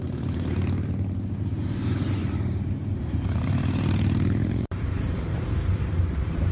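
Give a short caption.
Harley-Davidson cruiser motorcycles riding past one after another, their V-twin engines rumbling, each pass swelling and fading.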